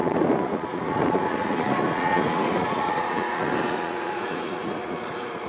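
Distant fireworks display: aerial shell bursts and crackles overlapping into a continuous rolling rumble. Some steady whistling tones come in about one and a half seconds in, and the din eases off a little toward the end.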